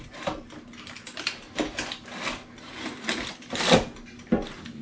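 Air fryer basket being pushed back into its drawer and handled: a run of irregular plastic clicks and knocks, the loudest about three and a half seconds in.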